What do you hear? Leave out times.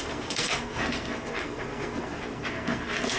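A Pembroke Welsh corgi panting in short, uneven breaths.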